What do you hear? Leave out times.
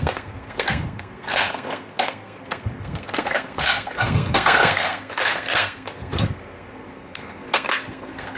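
Nerf foam-dart blasters being handled and switched.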